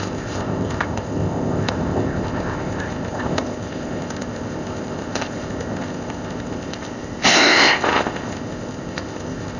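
Outdoor rural ambience: a steady high insect buzz that swells for a few seconds early on, with scattered light ticks and steps. About seven seconds in there is a single loud, rushing burst lasting under a second.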